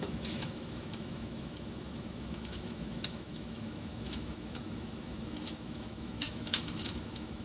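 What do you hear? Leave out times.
Irregular light metallic clicks and clinks of steel parts and hand tools on a mechanical seal and its bolts inside a centrifugal pump's bearing frame, as the seal is positioned and secured.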